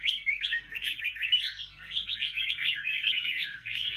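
Several small caged songbirds chirping and twittering together in a dense, continuous, overlapping chatter.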